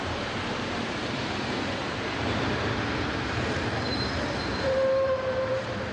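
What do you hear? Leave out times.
Steady rumble of a metro train running.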